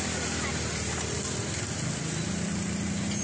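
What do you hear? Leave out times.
Steady street traffic rumble with vehicle horns.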